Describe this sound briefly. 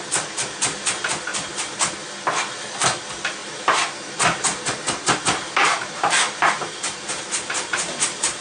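Chef's knife chopping garlic on a plastic cutting board.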